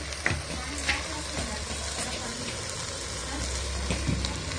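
Chicken curry sautéing in an aluminium pot, a steady low sizzle, with a couple of faint ticks about half a second in. The chicken is nearly done being fried down in its masala.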